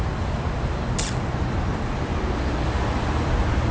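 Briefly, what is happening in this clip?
Street traffic.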